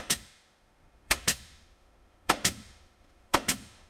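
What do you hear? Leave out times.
Pneumatic upholstery staple gun firing staples through the headliner fabric into the tack strip.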